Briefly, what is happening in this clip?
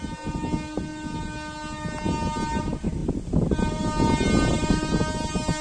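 Horn of an approaching WAP-7 electric locomotive sounding two long blasts.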